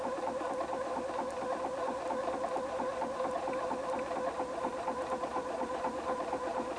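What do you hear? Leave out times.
Husqvarna Viking Platinum 770 sewing machine stitching a decorative zigzag stitch at steady speed: a steady motor hum with rapid needle ticking.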